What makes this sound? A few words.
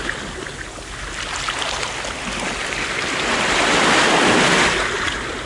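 waves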